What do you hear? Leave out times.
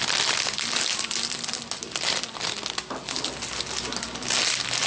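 Clear plastic bag around a foam ice-cream-cone squishy crinkling in repeated rustles as it is squeezed and turned in the hands.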